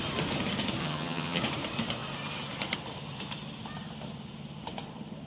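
Miniature railway train running along the track and away: a steady low hum from the locomotive with a few sharp clicks from the wheels on the rails, fading as it goes.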